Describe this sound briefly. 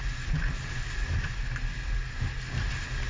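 Small aluminium fishing boat under way through choppy sea: a steady motor whine over a heavy rumble of wind on the microphone and the hull slapping the waves.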